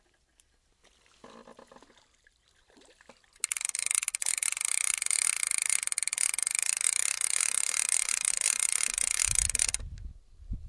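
Spinning reel on a feeder rod being cranked fast, its gears making an even, rapid ticking that starts about three and a half seconds in and stops sharply some six seconds later. A few low thumps follow near the end.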